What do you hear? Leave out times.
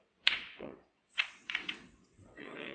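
Snooker balls clicking on the break-off: the cue striking the cue ball.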